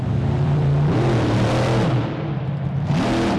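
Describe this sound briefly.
Monster truck engines running and revving hard in repeated surges.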